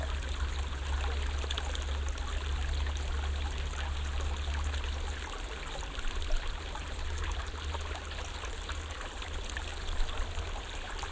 Forest Stream between Mekhanizatorov Settlement and Akhtyrka vilage, Moscow region. 11 Oct. 2021